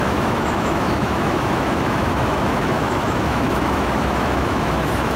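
Steady outdoor background noise with a few faint, high bird chirps now and then.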